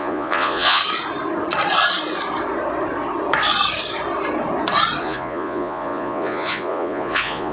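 Flat steel spatula scraping roasted besan-and-ghee paste out of a metal kadhai into a steel plate. It makes a series of short rasping scrapes, about six strokes, with a few sharp clicks of metal on metal.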